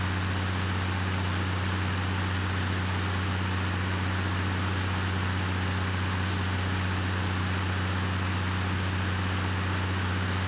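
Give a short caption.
Case IH CVX 150 tractor engine running at a constant speed: a loud, unchanging low drone.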